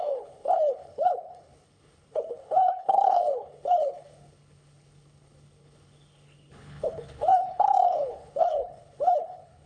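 Spotted dove cooing: phrases of several short, rising-and-falling coos, two phrases close together, then a pause of about three seconds before a third.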